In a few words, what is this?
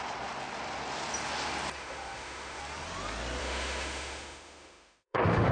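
gunfire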